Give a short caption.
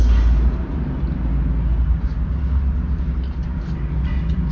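A vehicle engine running nearby.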